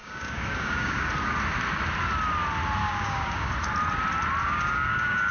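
Fire engine siren wailing, slowly rising and falling in pitch, over a steady low rumble. It fades in over the first half second.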